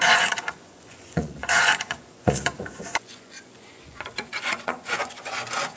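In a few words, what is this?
heat shield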